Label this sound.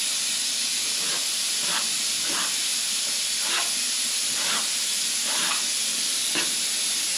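knife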